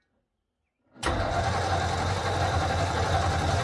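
Starter motor of a 1948 Ford F5 cranking the engine, cutting in suddenly about a second in. The engine turns over but does not fire: the newly wired starter circuit works.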